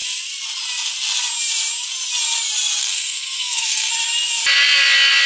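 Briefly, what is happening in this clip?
Electric power tools working a metal rail in a series of short cut-together takes: an angle grinder with an abrasive disc and a rotary tool with a sanding drum. The motor whine is steady within each take and shifts pitch at every cut, wavering under load in places. It is preceded by a few light knocks as the part is handled.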